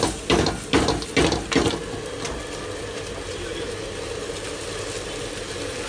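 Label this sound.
wok stir-frying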